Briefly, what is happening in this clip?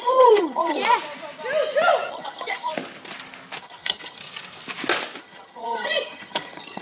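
Players' voices calling out and shouting in short bursts across an open yard during a wiffle ball game, with several sharp knocks scattered between them.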